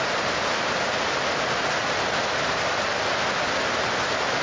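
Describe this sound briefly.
Heavy rain falling in a steady, even hiss, with no separate drops, thunder or changes standing out.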